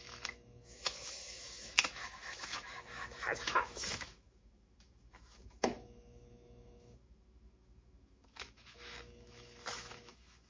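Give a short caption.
Paper and tape being peeled and crinkled off freshly heat-pressed sublimation socks.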